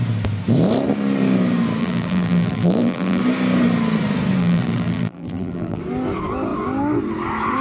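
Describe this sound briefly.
Mercedes-Benz E55 AMG V8 with a Magnaflow exhaust, revved repeatedly at the tailpipe, each rev falling back.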